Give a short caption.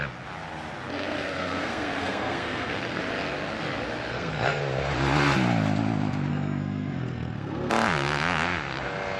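Motocross motorcycle engines revving up and down as several bikes race past one after another, the pitch rising and falling with each pass.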